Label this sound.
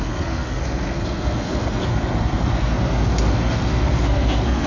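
diesel locomotive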